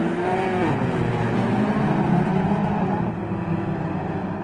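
Several dirt-track stock car engines running together, their pitch rising and falling as they rev and ease off.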